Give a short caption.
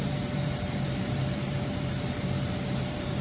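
WFL M35G Millturn CNC turning center running inside its enclosure: a steady hiss over a constant low hum and a thin steady tone.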